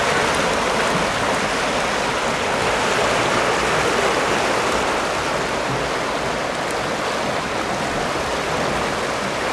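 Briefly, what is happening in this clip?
The River Stour in flood after heavy rain, its swollen water rushing and churning in turbulent standing waves, a steady, unbroken rush of moving water.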